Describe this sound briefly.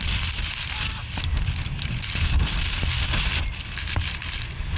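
Jet blast from a departing airliner: a strong gale buffets the microphone over a low jet-engine roar. Sand crackles as it strikes the camera and people.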